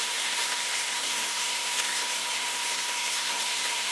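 Steady background hiss with a faint, thin high-pitched whine held throughout, and no distinct handling or machine sounds.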